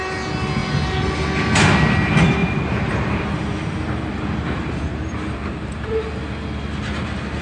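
Freight train cars rolling past: a steady rumble of steel wheels on rail, with faint high squealing tones. Two sharp clanks come a little over one and a half seconds in, about half a second apart.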